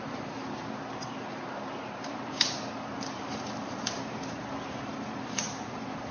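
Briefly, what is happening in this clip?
Hobby-knife blade scraping and picking paint out of the anvil-mount hole of a freshly painted metal stand base.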